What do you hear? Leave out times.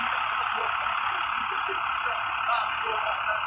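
Steady outdoor background noise with faint scattered short chirps.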